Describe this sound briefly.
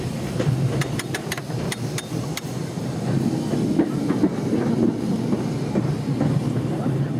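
Heritage electric tram running along its track, heard from the open top deck: a steady rumble of steel wheels on the rails.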